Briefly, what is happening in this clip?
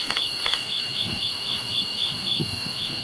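Night insect chorus.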